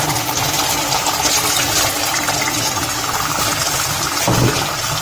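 Water being poured into a steel pot of chicken curry, an even trickle, with a brief knock about four and a half seconds in.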